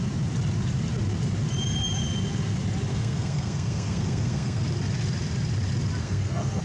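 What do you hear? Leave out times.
Steady low outdoor rumble.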